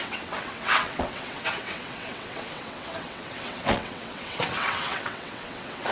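A wall cabinet door being opened: a few scattered light clicks and knocks, the loudest about one second and about three and a half seconds in.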